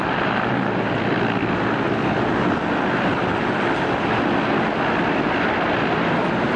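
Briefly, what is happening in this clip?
Mi-8/Mi-17 twin-turbine military helicopters flying: a loud, steady rotor and turbine noise.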